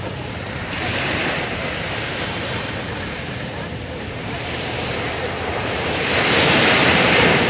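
Small sea waves breaking and washing up a sandy beach. A smaller surge of surf comes about half a second in and a louder one near the end, over wind rumbling on the microphone.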